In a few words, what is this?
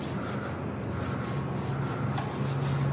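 paintbrush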